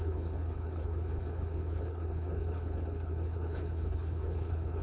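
Steady low hum with a faint hiss: constant background room noise, with no events.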